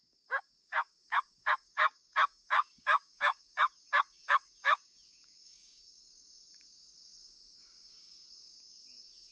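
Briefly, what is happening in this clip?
Turkey hen yelping.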